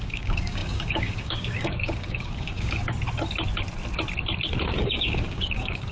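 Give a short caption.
Thin stream of water from a garden birdbath fountain's spout trickling and splashing into the stone basin, with irregular drips.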